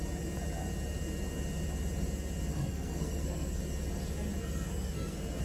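Steady low rumble and hiss of electric trains at a covered station platform, as a Hankyu 9000-series train pulls in beside a standing train in heavy rain. A faint high whine comes in near the end.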